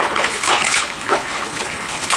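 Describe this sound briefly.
Dry palm frond crackling and scraping on paving as two dogs chew and tug at it, with irregular sharp crackles that come thick at times and thin out at others.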